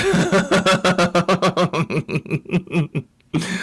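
A woman laughing: a long run of quick, pulsing laughs, about seven a second, that dies away about three seconds in, followed by a short pause and a breath.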